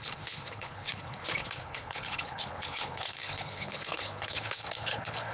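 Folding frame poles of an ultralight backpacking camping chair clicking and clacking as they are pulled apart and knock together, a quick irregular run of sharp knocks.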